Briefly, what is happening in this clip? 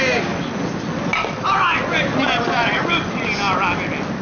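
Distant voices of players and spectators shouting and calling out across an outdoor softball field, over a steady background noise.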